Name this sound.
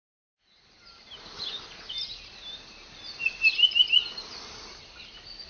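birds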